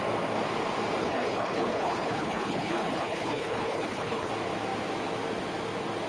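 Steady rushing noise of a Deutsche Bahn ICE high-speed train rolling slowly past on the adjacent track.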